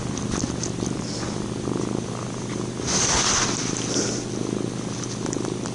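Kitten purring softly and steadily, with a brief rustle about three seconds in and another near the end.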